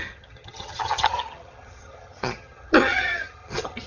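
Tequila poured from the bottle into a styrofoam cup, with a woman laughing a few times over it.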